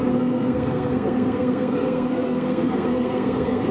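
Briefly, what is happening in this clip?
Bus rooftop air-conditioning unit running, its electric condenser fans giving a steady, loud hum with a held low droning tone.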